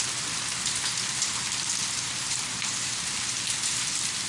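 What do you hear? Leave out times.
Steady rain falling, with scattered louder drops ticking close by.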